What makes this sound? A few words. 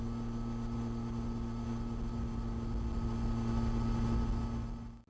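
motorcycle engine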